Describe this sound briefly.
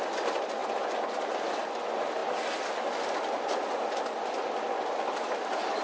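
Steady road noise of a moving RV, heard from inside the cab while it drives along at road speed.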